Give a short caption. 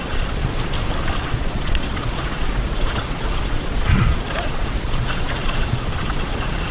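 Outrigger canoe under paddle.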